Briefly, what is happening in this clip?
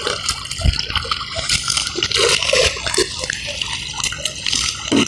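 Water splashing and dripping in small, irregular splashes and drips.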